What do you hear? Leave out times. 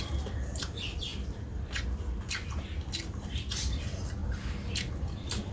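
Close-miked chewing and mouth sounds: wet clicks and smacks repeating irregularly, over a steady low hum.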